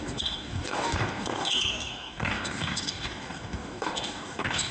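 Tennis rally on an indoor hard court: a string of sharp racquet strikes and ball bounces, with short high squeaks of shoes on the court between them.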